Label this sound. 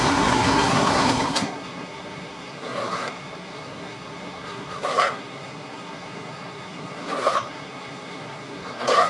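hand file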